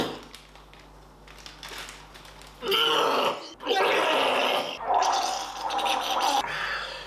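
A man gagging and retching into a plastic bag after a mouthful of food that made him sick: a short loud gag at the start, then a long stretch of heaving from about two and a half seconds in.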